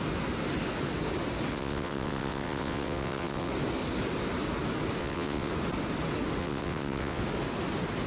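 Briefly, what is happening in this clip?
Steady rush of a creek tumbling over rocks and a small cascade, an even, unbroken noise.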